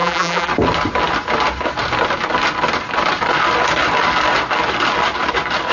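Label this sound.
Lego bricks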